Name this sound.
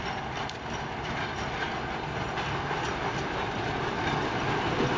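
diesel locomotive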